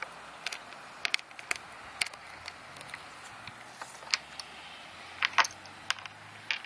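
Falling sleet: irregular sharp ticks of ice pellets striking nearby surfaces over a steady hiss, with a faint low hum in the second half.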